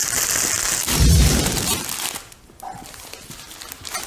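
Thin plastic bag crinkling as it is handled and closed, with a dull thump about a second in. The crinkling stops after about two seconds, leaving only faint small rustles and clicks.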